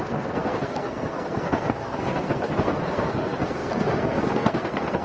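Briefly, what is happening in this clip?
Gusty wind buffeting the microphone, a rough, rushing noise that swells and dips throughout.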